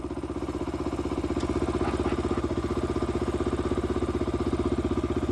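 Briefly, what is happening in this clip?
Dirt bike engines running steadily, with the revs rising and falling several times as they are throttled up and down.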